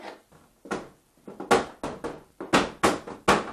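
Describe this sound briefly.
Hands working over a tape-covered part.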